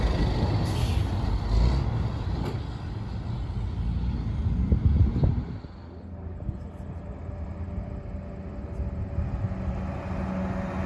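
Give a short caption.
Heavy diesel dump trucks driving past one after another, engines running and tires rumbling on the road, with the sound changing suddenly at a few points.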